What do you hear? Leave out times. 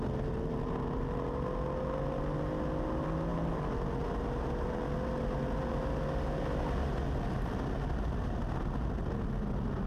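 BMW M4's twin-turbo straight-six engine heard from inside the cabin under hard acceleration.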